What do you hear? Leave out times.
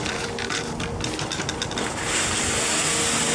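Scattered light clicks and knocks of hands and a spray bottle working on the liftgate.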